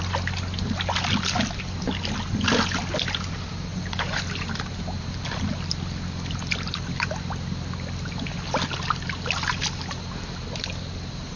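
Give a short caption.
Hands groping through shallow muddy water for fish, sloshing and splashing.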